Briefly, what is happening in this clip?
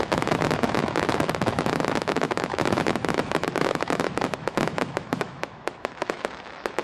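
Dense fireworks barrage: many aerial shells bursting and ground-level mines firing in a continuous rapid crackle of bangs too close together to separate.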